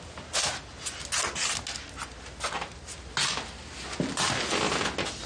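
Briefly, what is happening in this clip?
Footsteps of shoes and leather boots on a wooden floor: slow, uneven steps.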